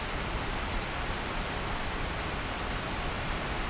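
Two faint computer mouse clicks, nearly two seconds apart, over a low steady hiss.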